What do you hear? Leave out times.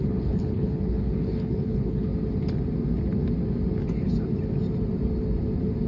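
Jet airliner's engines heard from inside the cabin while taxiing.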